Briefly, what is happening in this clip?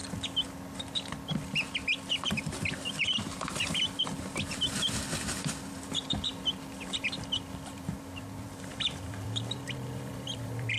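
Young chicks peeping in short, high chirps scattered throughout.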